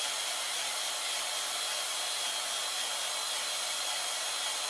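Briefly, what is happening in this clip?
Portable bandsaw running and slowly cutting through flat metal stock: a steady, unbroken machine hiss with a high whine over it.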